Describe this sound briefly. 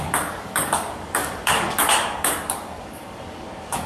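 Table tennis rally.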